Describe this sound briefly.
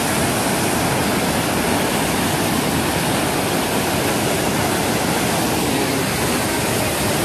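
Floodwater gushing through a concrete weir's spillway gap and churning below it: a steady, loud rush of water.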